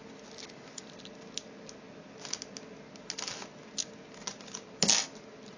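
Small metal clicks and taps as a lock pick and a Euro thumb-turn lock cylinder are handled. The clicks are scattered and light, bunch together a little before three and a half seconds in, and a sharper click comes about five seconds in.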